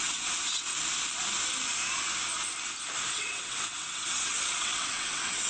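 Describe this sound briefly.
Ultrasonic dental scaler running, a hiss of its water spray as the tip works dental calculus (tartar) off the lower front teeth. The hiss rises and falls as the tip moves.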